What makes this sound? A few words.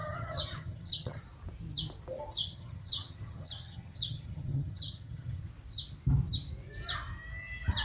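bird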